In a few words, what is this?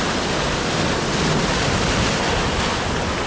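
ocean waves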